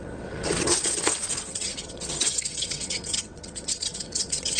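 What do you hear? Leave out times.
Costume jewelry pieces clinking and jangling against each other, with the crinkle of a plastic zip-top bag, as a hand rummages in the bag and lifts out a metal chain necklace.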